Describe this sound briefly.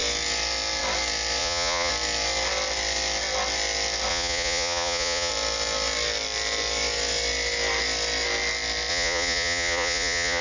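Electric dog grooming clippers with a #5 blade running steadily, buzzing as they clip a dog's coat.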